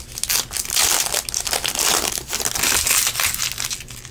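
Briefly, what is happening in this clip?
Trading-card pack wrappers crinkling and tearing as packs are ripped open, and cards being handled, in irregular bursts of rustling.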